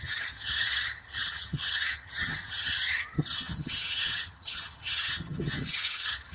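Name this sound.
rustling noise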